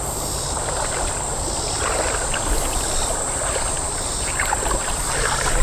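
Feet wading through shallow creek water, a string of irregular sloshes and splashes. A steady, high-pitched cricket chorus runs behind.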